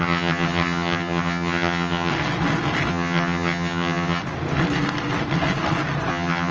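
A full field of motocross bikes running together at the start gate, their engines revving unevenly in a dense, continuous mix while the riders wait for the gate to drop.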